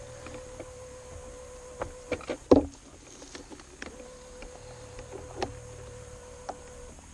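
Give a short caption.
Near-quiet with a few clicks and knocks.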